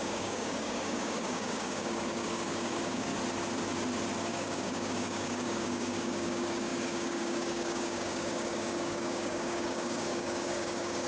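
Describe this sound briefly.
Diesel engine of a heavy logging machine running steadily, a constant hum under a wide wash of mechanical noise.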